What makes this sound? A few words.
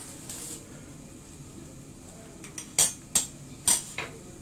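spoon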